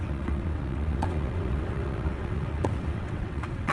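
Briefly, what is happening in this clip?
Tennis rally.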